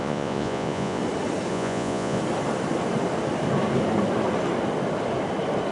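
SouthEastern Class 375 Electrostar electric multiple unit rolling slowly along the platform as it pulls in to stop. It makes a steady rumble of wheels on rail.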